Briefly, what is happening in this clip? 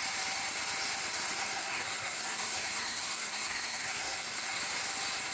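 Circular sawmill running steadily with a high whine as its blade cuts a coconut-wood log.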